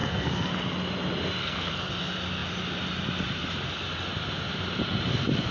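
Gas welding torch flame burning steadily on a leaking iron oil pipe as it is welded with filler rod: a steady rushing hiss over a constant low hum. A short knock sounds about five seconds in.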